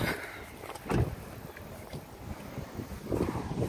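A car door is shut with one loud slam about a second in.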